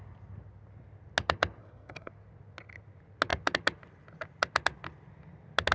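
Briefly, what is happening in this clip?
Sharp clicks in irregular bunches of two to five from a DeWalt 60V chainsaw's chain tensioner as it is turned with a tool. The tensioner's small gear is jumping over its broken and ground-down teeth instead of tightening the chain.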